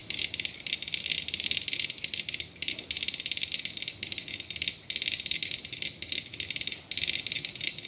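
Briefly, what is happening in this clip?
Small battery-powered gear motor of a drawing robot running, with a faint, steady rattle as it drives the machine around the paper.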